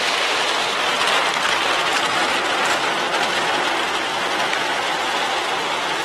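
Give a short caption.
Heavy rain falling steadily on a car, heard from inside the cabin as a constant even hiss.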